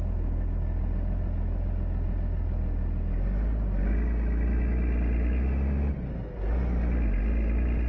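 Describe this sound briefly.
Case IH Maxxum 5140 tractor's six-cylinder turbo diesel running as it drives, heard close to its upright exhaust stack.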